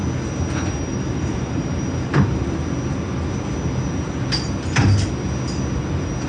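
Light rail car running on the track, heard from inside: a steady low rumble with a faint steady high whine, broken by a few sharp clunks about a third of the way in and just past halfway.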